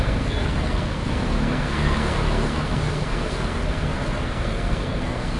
walking in the Vegetables and fruit wholesale market, traffic sound, Binaural recordings, Sony PCM D100+ Soundman OKM II